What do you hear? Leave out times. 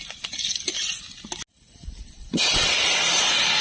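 Whole spice seeds crackling and popping in hot oil in a wok, with a spatula stirring.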